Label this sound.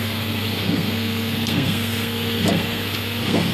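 cable handling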